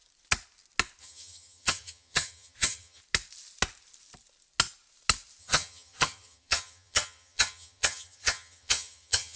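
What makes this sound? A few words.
chopping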